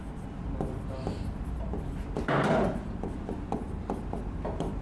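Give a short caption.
Writing on a board: faint scraping and many small ticks of the writing tool.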